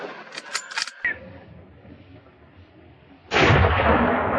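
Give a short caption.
Three rifle shots.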